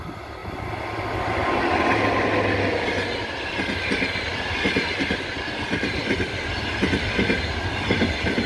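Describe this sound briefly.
EP1M electric locomotive hauling a passenger train passes close by at speed.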